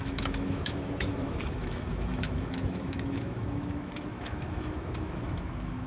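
Light clicks and rattles of an electrical harness plug and its cable being handled and fitted at a skid steer loader's front connector, a dozen or so sharp clicks spread unevenly, over a faint steady hum.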